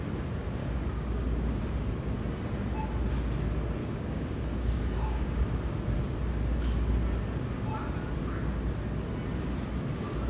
Sound effects > Human sounds and actions
Grocery store #1
A grocery store checkout area.